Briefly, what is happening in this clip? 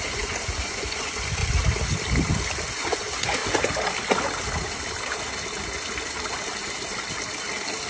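Shallow stream water trickling steadily.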